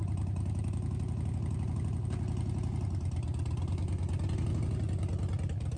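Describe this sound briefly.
Harley-Davidson Breakout's 103-cubic-inch V-twin running just after starting, a steady low rumble throughout.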